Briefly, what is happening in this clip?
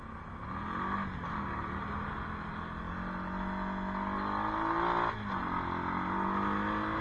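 ATV engine pulling away and accelerating.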